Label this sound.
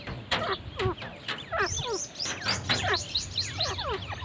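gray francolin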